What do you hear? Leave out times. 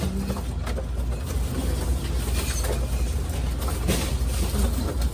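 Foil balloons rustling and crinkling in short bursts as they are pulled and handled by their ribbons, over a steady low hum.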